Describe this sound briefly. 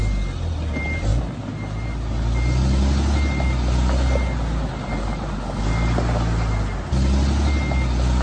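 Heavy earthmoving machinery engines working.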